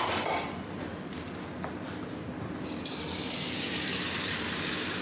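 A brief clatter, then about three seconds in a tap starts running into a sink with a steady hiss of water.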